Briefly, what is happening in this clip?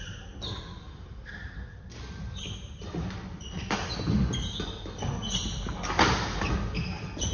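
Badminton rally in a large, echoing hall.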